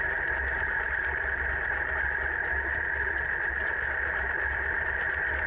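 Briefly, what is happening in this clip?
Harley-Davidson V-twin motorcycle engine idling steadily.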